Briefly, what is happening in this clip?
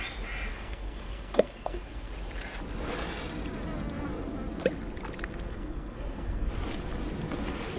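Insects buzzing over a steady outdoor hiss and low rumble.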